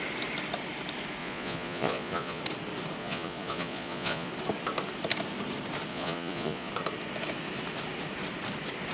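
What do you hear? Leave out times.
Torque wrench being worked on car wheel bolts: scattered, irregular light metallic clicks and ticks as the bolts holding a towing hub to the wheel hub are torqued up.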